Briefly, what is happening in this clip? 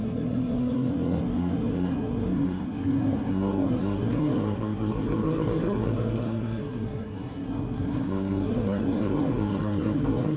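Aprilia Tuono 660's parallel-twin engine pulling hard up through the gears: the note climbs, drops at an upshift, and climbs again.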